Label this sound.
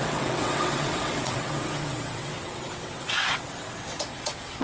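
hum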